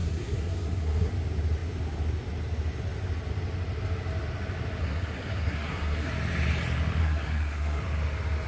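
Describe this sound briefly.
Diesel-electric locomotive engine of SRT GEA-class locomotive 4548 running with a steady low hum.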